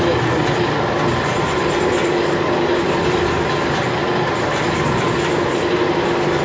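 Wanlong LXM-20 automatic stone line polisher running, its row of polishing heads spinning against a stone slab: a loud, steady machine noise with a constant hum.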